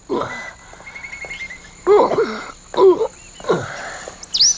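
A man's wordless vocal sounds, four loud grunts and calls that bend in pitch, as he carries heavy wine jars on a shoulder pole up stone steps. A bird chirps in a quick trill about a second in and gives a high whistle near the end.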